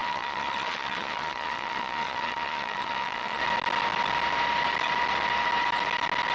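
Land Rover Series 3 109 breakdown truck driving at a steady speed, heard from inside the cab: engine and drivetrain running evenly with road noise and a steady high whine.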